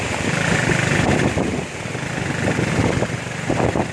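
Small motorcycle engine of a sidecar tricycle running steadily under the hiss of heavy rain, with a few louder rough bursts of noise along the way.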